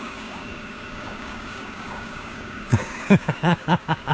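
Tent heater running with a steady whir. About three seconds in, a person's voice makes a quick run of short sounds, like humming or mumbling.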